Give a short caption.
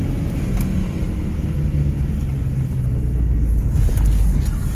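Car engine running with a steady low rumble.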